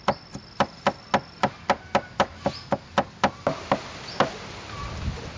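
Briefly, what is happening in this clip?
Cleaver mincing garlic on a wooden chopping board.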